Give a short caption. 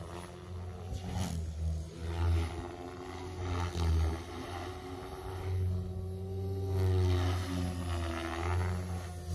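Electric Blade Fusion 550 RC helicopter in flight: rotor blades and motor whine going up and down in pitch and loudness with several louder swells as it manoeuvres.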